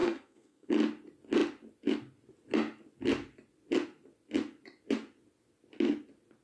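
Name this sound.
chewing chalk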